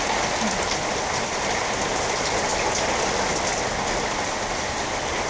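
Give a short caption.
Heavy thunderstorm rain falling steadily in a squall line.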